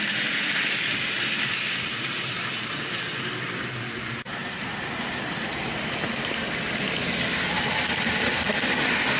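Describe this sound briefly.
Model trains running on the layout's track: a steady rolling rattle of small wheels on rails with a faint motor hum.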